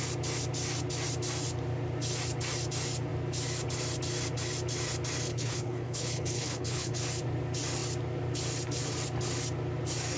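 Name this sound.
airbrush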